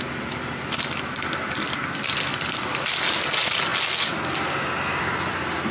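Clear plastic zip-lock bag crinkling as it is handled and pulled open. It comes as a run of crackles that is loudest about halfway through.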